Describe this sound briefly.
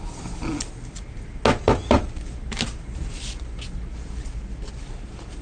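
Trading cards being handled and tapped on a table.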